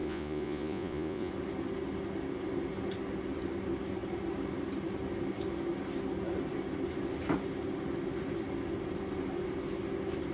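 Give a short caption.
BMW E36's M42B18 1.8-litre four-cylinder petrol engine running steadily after a fresh start, with a few light clicks in the garage.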